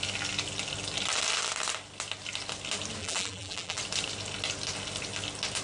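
Fresh curry leaves sizzling and spattering in hot oil with cumin and mustard seeds, a steady hiss full of sharp crackles. The sizzle swells louder about a second in, then drops back to a quieter crackle.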